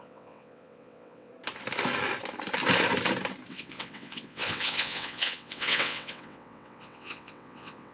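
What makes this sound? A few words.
tap water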